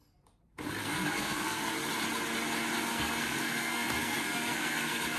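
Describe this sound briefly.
Electric blender running steadily while blending fruit for juice.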